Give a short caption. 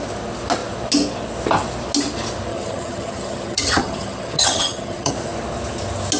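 Metal spatula scraping and knocking against an aluminium wok as chunks of chicken and pork are stirred and turned.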